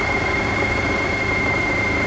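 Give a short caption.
Suzuki V-Strom DL1000's V-twin engine running at a steady cruising speed, with wind and road noise and a steady high whine over it.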